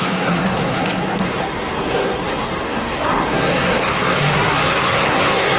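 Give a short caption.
Windshield wipers of a 2016 Honda Pilot sweeping back and forth over the glass, heard from inside the cabin: a whirring wiper motor that rises and falls with each sweep, with small clicks.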